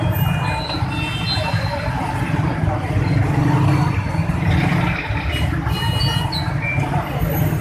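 Gram-flour batter drops deep-frying in a large iron karahi of hot oil, pressed through a perforated ladle: a steady sizzling hiss over a steady low rumble.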